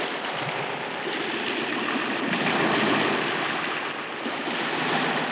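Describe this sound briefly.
Sea waves washing over rocks.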